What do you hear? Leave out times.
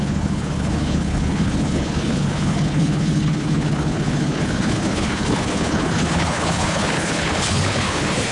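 A 1970 Chevelle SS's 396 cubic-inch big-block V8 idling steadily, freshly started after years parked.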